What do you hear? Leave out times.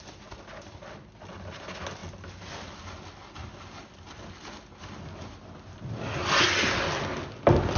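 Old vinyl upholstery being torn and peeled off a boat seat cushion in irregular rips and rustles, the cover having been lightly scored so that it rips away.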